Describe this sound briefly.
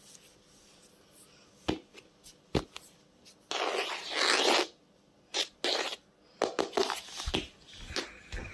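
Close-miked crunching and sharp, irregular clicks.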